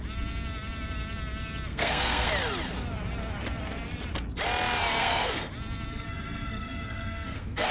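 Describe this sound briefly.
Huina 1592 RC excavator's electric arm motors whirring through metal gears in a string of short bursts, each rising in pitch as it spins up and falling as it stops, as the boom, arm and bucket are worked.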